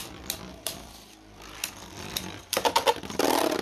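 Beyblade Burst spinning tops in a plastic stadium, clicking sharply now and then as they knock together. About three seconds in this turns to a loud, rapid rattling clatter.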